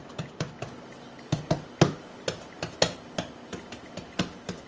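Hands patting and pressing rounds of bialy dough flat on a silicone baking mat: a quick, slightly uneven series of light taps, about three a second.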